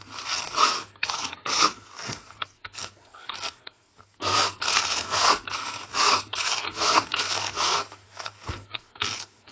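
Metal files of a Stihl chainsaw file guide rasping across the cutter teeth and rakers of a chainsaw chain in quick repeated push strokes, several a second. The strokes thin out for a couple of seconds about one and a half seconds in, then carry on.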